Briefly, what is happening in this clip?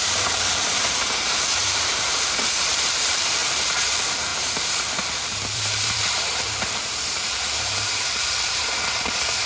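Oxy-acetylene cutting torch hissing steadily as its flame and oxygen jet burn through steel plate.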